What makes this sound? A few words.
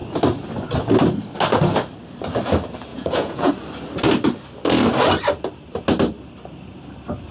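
handling noise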